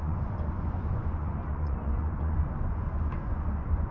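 Wind buffeting an on-board camera microphone on a sailboat, a steady low rumble.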